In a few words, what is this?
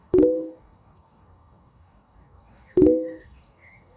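click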